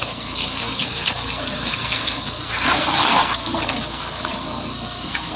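Pigs eating wet feed at a trough, slurping and splashing, with a louder wet splash about two and a half seconds in and a shorter one near the end.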